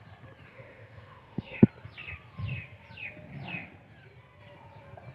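A small bird calls a quick run of about five high notes, each sliding downward, roughly two a second. A single sharp knock sounds just after the first note.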